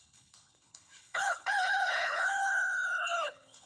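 A junglefowl cock crows once, about one and a half seconds in. The crow has a short broken opening and then a long held final note that sags slightly in pitch before it cuts off.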